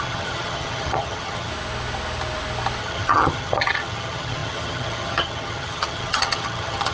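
Small clicks and taps of a screwdriver working the side-plate screws of a spinning reel, with a short clatter of handling near the middle, over a steady low background hum.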